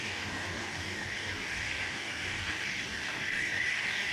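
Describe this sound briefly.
Amtrak passenger cars rolling past on the rails as the train pulls away from the station, the running noise fading steadily as it moves off.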